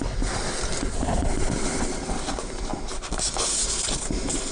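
Hands handling a Blu-ray mediabook's packaging: light scratching and rustling with scattered small clicks.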